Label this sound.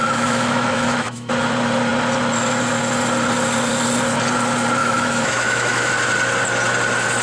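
lathe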